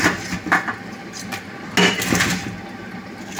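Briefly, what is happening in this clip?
Irregular wet splashes and clinks as pieces of cooked chicken are dropped into a metal pot of tomato stew, with a faint steady hum underneath.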